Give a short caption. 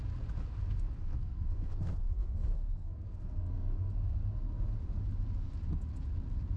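Inside a car driving slowly on wet streets: a steady low rumble of engine and tyre noise, with windshield wipers sweeping across the rain-wet glass now and then.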